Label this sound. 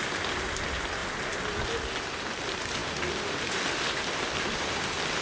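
rain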